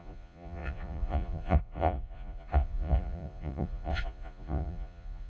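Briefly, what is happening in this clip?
Underwater sound picked up by a speargun-mounted camera during a freedive: water moving past the housing, with scattered sharp clicks and knocks from the gear.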